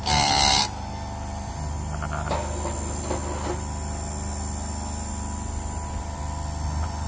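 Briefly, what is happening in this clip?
Electric grinding-wheel blade sharpener running with a steady hum.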